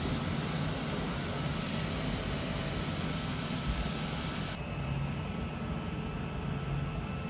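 Small phone cooling fans running with a steady whoosh of air. First comes the Black Shark FunCooler Pro's 6200 RPM fan; after a cut about four and a half seconds in, the RedMagic Ice Dock's 8000 RPM fan follows, slightly quieter with less high hiss.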